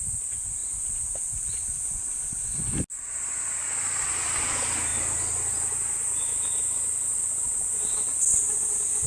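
A steady, high-pitched drone of insects calling in the trees. It cuts out for a moment about three seconds in, then carries on.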